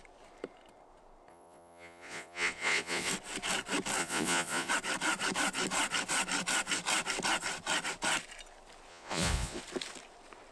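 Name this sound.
hand saw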